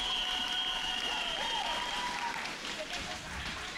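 Studio audience applauding, with scattered voices, gradually fading down.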